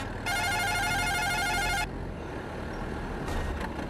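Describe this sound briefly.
Truck engine running.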